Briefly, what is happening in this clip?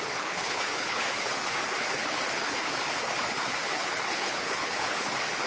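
Waterfall cascading down stepped rock ledges into a pool: a steady rush of falling water.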